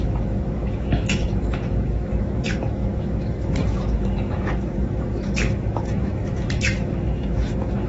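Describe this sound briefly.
A person chewing fried food close to the microphone: faint, wet mouth clicks and smacks at irregular intervals.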